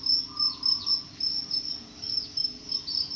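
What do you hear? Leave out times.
Outdoor chorus of chirping insects: rapid, high chirps repeating densely throughout, some sliding down in pitch.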